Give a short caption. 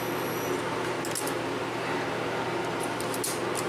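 Sony DTC-75ES DAT recorder's tape transport running in full fast forward: a steady whir and low hum from the reel motors, with a handful of sharp clicks from the mechanism.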